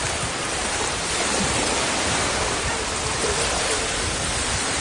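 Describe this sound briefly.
Small sea waves breaking and washing through shallow surf, a steady rush of water.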